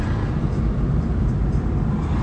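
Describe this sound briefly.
Steady low rumble of a car's engine and tyres heard from inside the cabin while creeping along in slow traffic.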